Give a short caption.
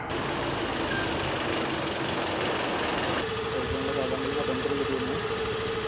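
Vehicle engines idling and running close by on a street, with people talking over them.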